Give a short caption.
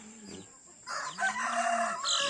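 Native chicken chicks peeping in short, high, falling notes.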